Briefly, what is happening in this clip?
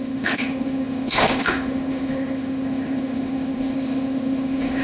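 Canned tomatoes sliding out of a tin into a bowl of minced meat: a few short wet plops.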